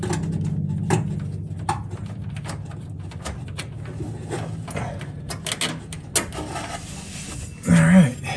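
Fingers turning the wing-nut adjuster on a Volkswagen Type 3's clutch cable, giving small, irregular metallic clicks and ticks over a low steady hum. A short grunt comes about eight seconds in.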